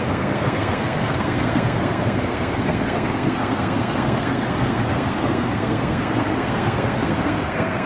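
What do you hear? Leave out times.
Small waterfall splashing down a rock ledge onto stones: a steady rush of falling water.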